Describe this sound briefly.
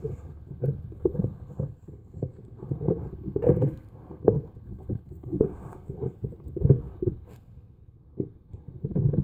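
Large mastiff-type dog gnawing and licking a hollow bone.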